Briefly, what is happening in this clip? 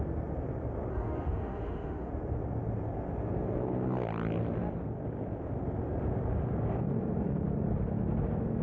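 Road traffic and engine noise heard from a vehicle following a bus, a steady rumble.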